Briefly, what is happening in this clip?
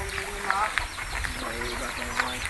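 Chickens clucking in short, scattered calls, mixed with indistinct voices.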